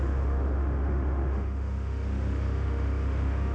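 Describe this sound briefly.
Steady engine and propeller noise from the aircraft carrying the camera in flight, a constant low drone with a haze of wind noise over it.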